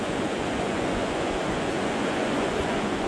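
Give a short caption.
Mountain river rushing steadily through the rocky gorge below a wooden bridge, a continuous even roar of moving water.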